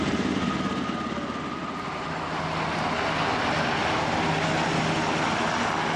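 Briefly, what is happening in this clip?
UH-60J Black Hawk rescue helicopter hovering, its rotor giving a continuous rapid chop over the turbine noise.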